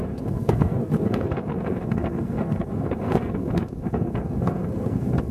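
Wind buffeting the camera's microphone, a steady low rumble that swells and dips irregularly, with scattered faint clicks.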